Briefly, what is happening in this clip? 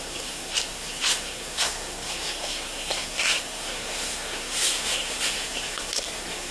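Knife cutting and peeling the hide off an elk's hind quarter during field skinning: faint, short scraping and slicing strokes, about ten at irregular intervals.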